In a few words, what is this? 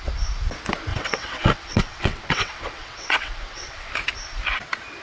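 insect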